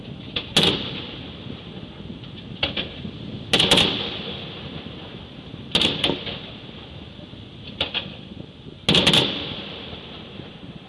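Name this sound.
fireworks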